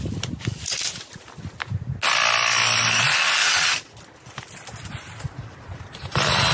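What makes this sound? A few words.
power saw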